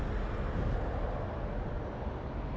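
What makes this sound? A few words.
airplane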